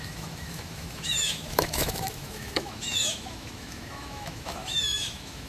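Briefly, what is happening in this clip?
A bird calling over and over.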